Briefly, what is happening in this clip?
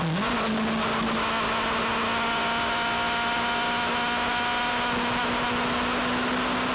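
Motorcycle engine held at high revs, heard from onboard at track speed with heavy wind rush over the microphone.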